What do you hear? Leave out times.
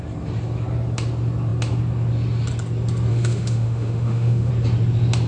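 Typing on a MacBook Air keyboard: scattered key clicks.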